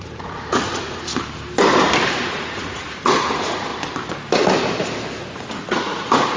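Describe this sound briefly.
Tennis balls being hit by racquets and bouncing on a hard indoor court in a rally: about eight sharp pops at uneven intervals, each ringing on in the echo of the large hall.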